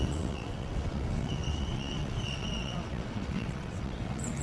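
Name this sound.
freight train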